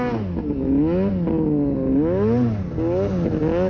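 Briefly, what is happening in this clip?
Two-stroke Arctic Cat mountain snowmobile engine being ridden through deep powder, its pitch rising and falling over and over as the throttle is worked.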